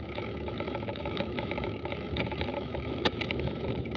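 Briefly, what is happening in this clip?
Mountain bike descending a dirt road at speed: a steady rush of tyres on loose dirt and air past the camera.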